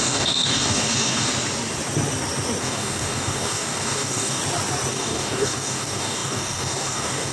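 Forest ambience: a steady high insect drone of crickets or cicadas over a low rumble. A brief high chirp comes about half a second in.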